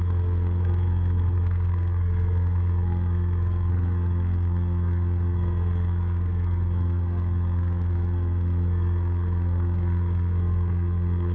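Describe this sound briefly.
Cessna F150L's four-cylinder Continental O-200 engine and propeller running steadily in flight, a constant low drone with no change in power.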